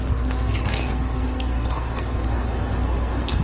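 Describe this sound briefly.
A blade cutting and scraping into a brittle, crumbly block, giving a run of irregular crisp crackles and ticks over a low steady hum.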